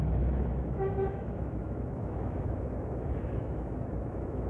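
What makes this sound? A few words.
road traffic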